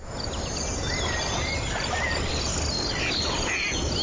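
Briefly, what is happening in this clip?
Outdoor nature ambience: several birds calling with short whistles and chirps over a steady, evenly repeating high insect trill.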